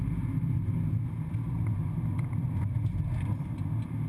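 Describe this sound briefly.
Nissan Skyline R33 GTS-t's turbocharged straight-six running hard under load on track, heard from inside the cabin, its pitch climbing as it revs, with brief lifts off the throttle between pulls.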